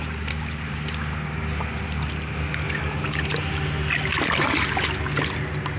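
A motor runs steadily with a low hum throughout, under brief splashing and rustling as hands work in a shallow water-filled hole in the grass; the loudest splashing comes about four seconds in.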